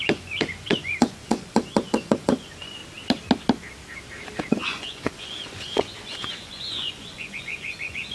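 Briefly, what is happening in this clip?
Stakes being hammered into sandy ground with a hatchet.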